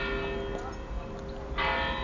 Carrer Major, Altea, Spain - (33) Multiple bells
Binaural recording of multiple bells.
recorded with Soundman OKM + ZoomH2n
sound posted by Katarzyna Trzeciak